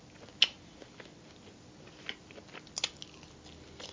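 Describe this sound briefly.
A person chewing a mouthful of salted egg close to the microphone: soft wet mouth clicks and smacks at irregular intervals, over a faint steady hum.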